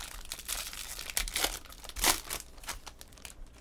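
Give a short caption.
Foil wrapper of a trading-card pack crinkling and tearing as it is ripped open by hand.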